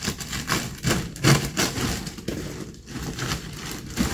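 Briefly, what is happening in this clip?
Scissors snipping through a plastic courier mailer.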